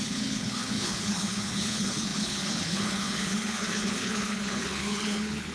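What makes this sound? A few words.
motocross bike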